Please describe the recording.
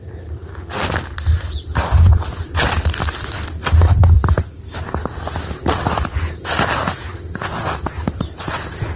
Sound effects > Human sounds and actions
Stepping on ice and walking on frozen ground and snow.